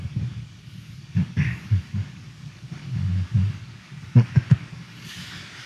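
A congregation sitting down and settling into pews: irregular low thumps and shuffling, with a few sharper knocks about four seconds in.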